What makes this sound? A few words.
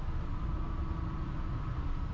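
bus engine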